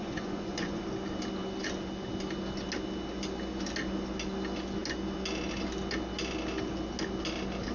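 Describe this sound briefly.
Weight-driven 3D-printed plastic pendulum clock ticking steadily.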